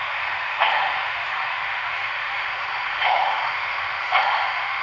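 HO-scale steam locomotive model's onboard sound playing a steady steam hiss, with three short louder chuff-like bursts at uneven spacing.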